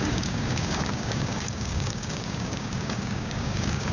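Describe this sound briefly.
Hurricane-force wind and driving rain, with the wind rumbling and buffeting on the microphone in gusts that rise and fall.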